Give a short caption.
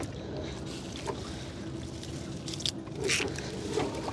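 Water sloshing and dripping as a wet gill net is worked by hand on a small boat.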